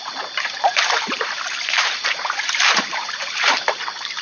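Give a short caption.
Steady high-pitched insect chorus.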